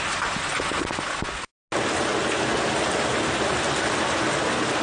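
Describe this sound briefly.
Rain falling steadily, an even hiss of rain on the ground and surfaces.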